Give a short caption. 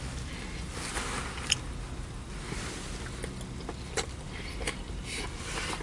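A person biting into and chewing a sandwich.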